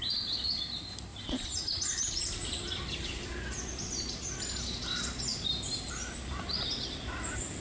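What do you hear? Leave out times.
Birds singing and calling outdoors.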